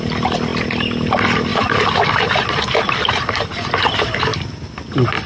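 A wooden stick stirring water in a plastic bucket: irregular knocks of the stick against the bucket and water sloshing, as powder and granules are dissolved. The stirring dies away about four and a half seconds in.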